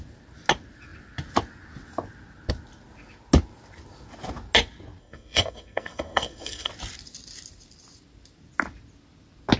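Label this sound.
stones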